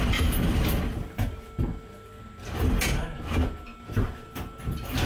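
Irregular knocks, clunks and scraping as a heavy stone countertop slab on a steel lift cart is pushed and worked back into place over kitchen cabinets.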